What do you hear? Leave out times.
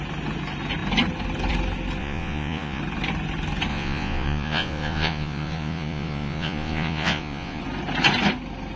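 JCB 3DX backhoe loader's diesel engine running steadily as it digs, its pitch shifting with the hydraulic load, with scattered sharp knocks from the bucket and arm working the soil.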